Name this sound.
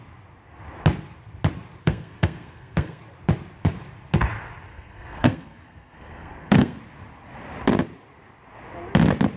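fireworks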